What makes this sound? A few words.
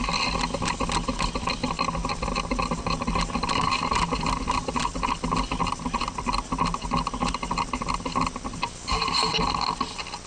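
airsoft gun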